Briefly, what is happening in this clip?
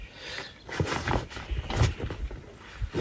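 Rooftop tent's fabric door being zipped shut and the tent fabric rustling as someone moves inside, in several short bursts.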